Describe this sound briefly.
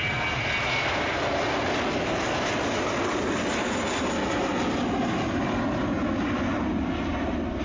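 Jet airliner engines at high power as the plane passes on the runway.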